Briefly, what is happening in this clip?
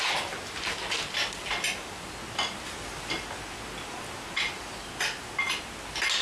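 Irregular light metallic clinks and taps as a coil-spring strut is handled and set under a shop-crane spring compressor.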